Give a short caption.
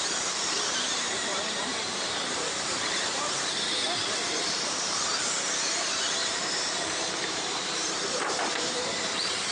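Radio-controlled dirt oval late model cars racing, their motors whining and rising and falling in pitch as they go round the oval.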